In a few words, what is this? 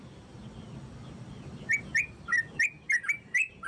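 bulbul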